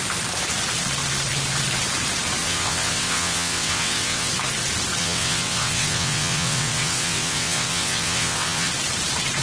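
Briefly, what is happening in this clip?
Heavy rain falling steadily on grass and a wet porch slab.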